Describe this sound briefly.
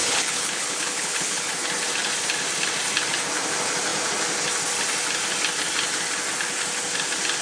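Bandsaw running as small ash pieces are cut.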